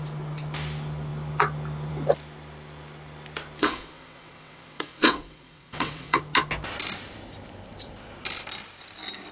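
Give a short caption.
Small rusty steel gun parts handled and set down on a metal bench vise: light metallic clicks and clinks.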